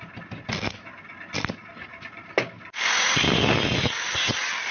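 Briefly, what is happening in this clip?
Metalworking noises.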